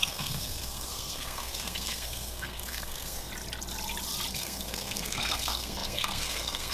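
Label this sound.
water tap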